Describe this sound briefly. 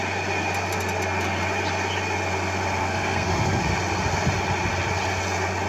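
Diesel engine of a wheeled excavator running with a steady low hum.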